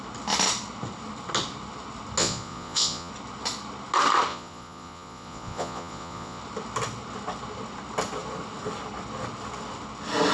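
Clicks and knocks of hands working on the wiring inside an elevator control cabinet: a string of sharp clicks, the loudest knock about four seconds in, then lighter ticks and a short rustle near the end.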